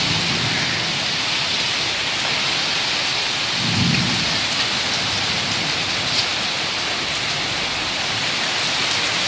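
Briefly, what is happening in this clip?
Heavy rain pouring steadily onto paving and leafy shrubs, a dense, even hiss.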